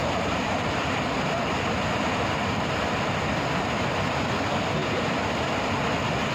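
Waterfall with a heavy flow of white water pouring over a rock lip, a loud, steady rushing of churning water.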